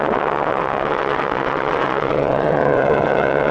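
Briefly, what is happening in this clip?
Rocket engine at liftoff: a loud, steady rushing noise that starts suddenly and holds.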